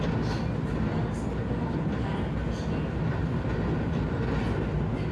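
Seoul Subway Line 2 train running between stations, heard inside the passenger car: a steady wheel-on-rail rumble with faint clicks now and then.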